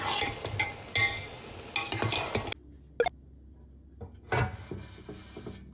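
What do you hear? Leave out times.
A slotted metal spoon stirs and turns rice in an aluminium pot, with repeated scrapes and clinks against the pot.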